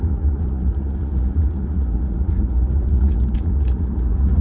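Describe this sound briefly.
A car driving along a road.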